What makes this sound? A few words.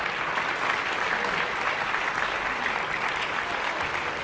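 audience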